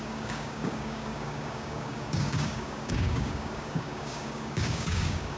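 A ball being struck hard in an indoor game, with sharp thuds: a quick pair, a single, then another quick pair. They sit over a steady hall hum.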